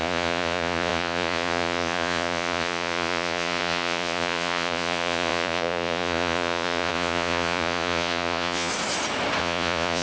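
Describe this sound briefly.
Empty autorack freight cars rolling past at speed: a steady rumble and rattle of steel wheels on the rails, with occasional sharp clicks.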